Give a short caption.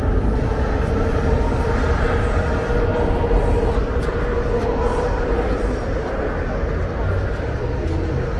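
Market–Frankford Line elevated train running over the steel El structure.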